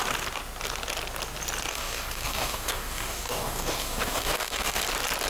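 Clear plastic bag crinkling and rustling as gloved hands open it and take out small plastic fittings, growing louder toward the end. A single light click about three and a half seconds in.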